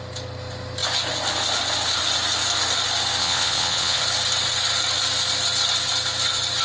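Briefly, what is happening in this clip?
Vermeer BC 200 disc wood chipper running at steady speed, chewing through branches fed into it and blowing the chips out of its discharge chute.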